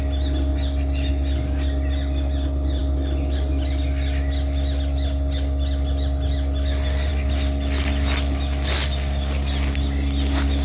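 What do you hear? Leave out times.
Outdoor evening ambience at a pond: a steady high trill with faint rhythmic chirping over a steady low rumble.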